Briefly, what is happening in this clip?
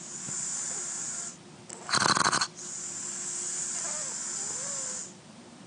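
A sleeping flat-faced dog snoring.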